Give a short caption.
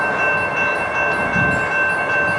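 Freight train cars rolling past over the rails, their wheels rumbling and knocking irregularly over the track, with steady high-pitched tones held over the rumble.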